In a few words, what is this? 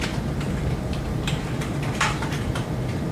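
computer keyboard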